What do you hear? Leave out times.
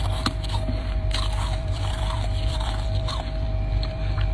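Freezer frost being bitten and chewed.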